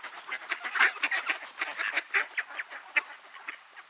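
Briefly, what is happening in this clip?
A flock of mallard ducks quacking and calling, many short calls overlapping throughout.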